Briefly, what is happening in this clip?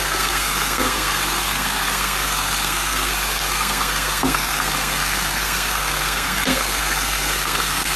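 Plain-flour dough pastries deep-frying in hot oil: a steady sizzle.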